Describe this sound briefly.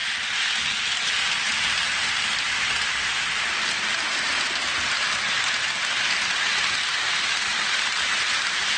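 HO scale model freight trains rolling along the track.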